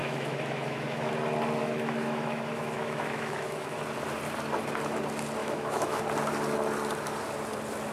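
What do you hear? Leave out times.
Pickup truck engine running steadily under load as it tows a felled, limbed tree trunk on a steel cable, the log scraping and crackling as it drags over gravel and dirt.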